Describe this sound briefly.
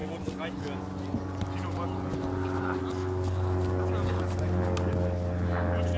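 Football match sound.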